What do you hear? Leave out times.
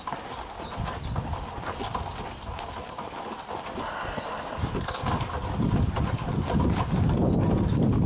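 Horse's hoofbeats on a sandy dirt track, heard from the cart it is pulling.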